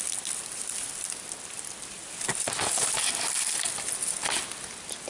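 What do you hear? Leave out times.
Light crackling and snapping of dry bark and rotten wood under a kitten's paws as it climbs over a decaying tree stump.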